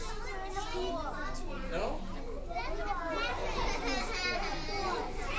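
A crowd of young children talking and calling out at once, many overlapping voices in a steady hubbub.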